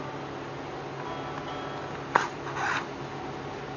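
Handling noise from hand-sewing a sandal's sole and insole with needle and cord: one sharp tap a little past the middle, followed at once by a short scraping rustle.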